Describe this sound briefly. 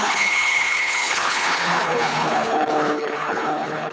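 Rally car, a Škoda Fabia R5, driven hard through corners.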